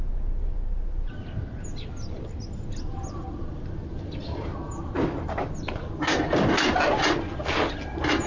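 Birds chirping, then, about five seconds in, a heavy old wooden double door is pushed open with loud knocks and clatter as hurried footsteps come through.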